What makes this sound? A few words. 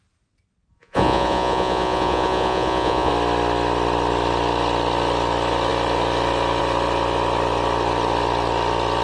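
tire inflator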